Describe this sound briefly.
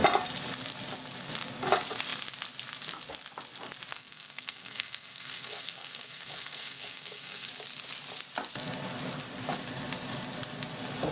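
Sliced onion, carrot and garlic frying in oil in a pan with a steady sizzle, stirred with a wooden spatula that scrapes and knocks against the pan now and then.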